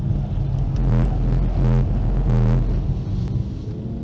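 Volkswagen Golf V 1.4 petrol four-cylinder engine, heard from inside the cabin, running hard under load as the car accelerates, with a steady low rumble of road and tyre noise.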